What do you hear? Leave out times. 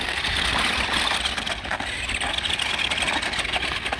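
Toy RC stunt car running over gravel: its small electric motors buzzing and its knobbly tyres crunching and scattering the stones, with a couple of brief dips in the sound.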